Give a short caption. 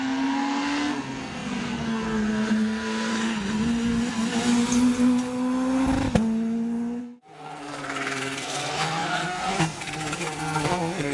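Rally car engines at high revs on a stage. One car's engine climbs to a high, steady note as it passes.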